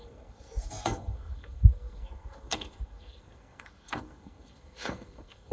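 Scattered clinks and knocks of a metal springform pan and wire rack being handled on a granite counter, with a dull thump about one and a half seconds in.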